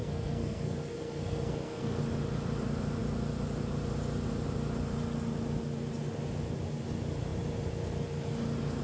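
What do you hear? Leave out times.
Ski boat's inboard engine running steadily at towing speed, a constant drone under the rush of the boat's wake and spray.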